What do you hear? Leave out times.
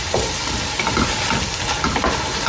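Wooden spatula stirring a thick masala of tomato, onion, coriander and mint in a non-stick pot on a slow flame, with irregular scrapes and taps against the pot over a faint sizzle.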